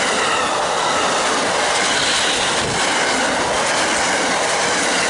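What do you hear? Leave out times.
Amtrak train of Amfleet coaches passing close at speed on electrified main line.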